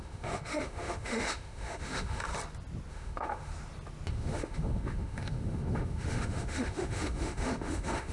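Hand saw cutting a piece of wood held in a wooden sawbuck, in steady back-and-forth strokes. There are two runs of sawing with a pause of about two seconds between them, over a low rumble of wind on the microphone.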